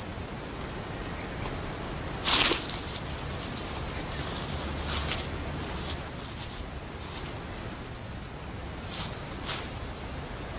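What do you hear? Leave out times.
Insects singing.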